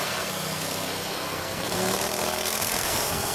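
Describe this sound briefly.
A motor vehicle engine running close by, the noise swelling and easing.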